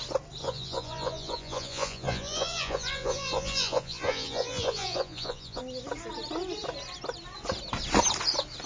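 Mother hen clucking repeatedly while her chicks peep, with short high chirps mixed in among the lower clucks throughout.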